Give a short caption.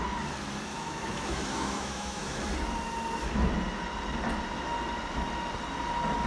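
Shark ION RV700 robot vacuum running on a hard tile floor: a steady high motor whine over the hiss of its fan and brushes.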